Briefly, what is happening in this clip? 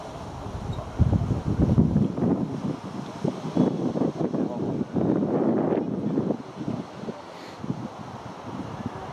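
Indistinct low talk close to the microphone, in uneven bursts, with wind noise on the microphone underneath.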